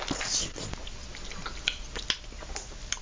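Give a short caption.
Loud close-up eating sounds in three stretches with silent gaps between them.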